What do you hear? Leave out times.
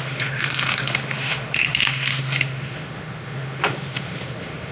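Crinkling and crackling of a small clear plastic parts bag being handled and unwrapped, in irregular sharp bursts, over a steady low hum.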